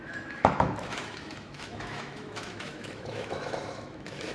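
Two sharp knocks a little over half a second in, the loudest sounds, then rustling and light tapping as wrapped green tea bags are handled and dropped into a ceramic canister.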